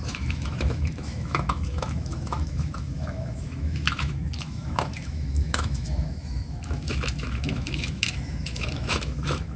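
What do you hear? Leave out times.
A dog eating dry kibble from a plastic bowl: irregular crisp crunches and clicks as it chews, over a steady low background rumble.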